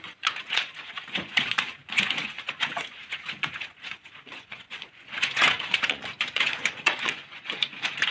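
Dense, irregular clattering and slapping as a wire-ringed keepnet packed with live tilapia is gathered up and handled on a wooden deck, the rings and mesh knocking against the planks.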